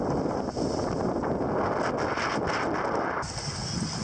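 Wind buffeting the microphone in a steady low rumble, over small waves washing onto a pebble beach.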